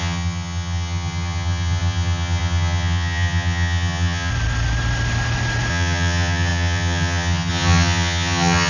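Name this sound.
car engine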